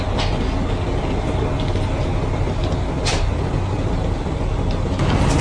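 Steady low rumble of room background noise with a few faint clicks.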